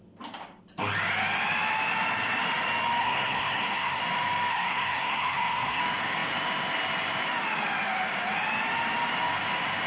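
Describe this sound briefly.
Electric kitchen blender grinding ta'ameya (Egyptian falafel) paste of soaked fava beans, herbs, onion and garlic.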